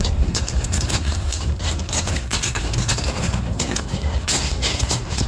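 Puli puppies scuffling and playing on concrete paving and loose gravel: irregular light clicks, taps and scrapes of claws and paws, with gravel shifting underfoot.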